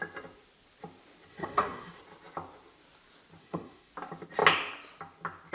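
Flanged metal pulley clutch housing being slid onto its shaft and seated against the shaper's gearbox casting: an irregular string of metal clunks and clinks, each with a short ring, stopping shortly before the end.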